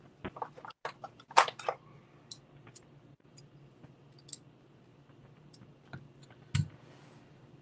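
Slip-joint pliers and plastic camber-link rod ends being handled: a run of small clicks and clacks, loudest about one and a half seconds in, and a single sharper knock about six and a half seconds in, with lighter ticks between.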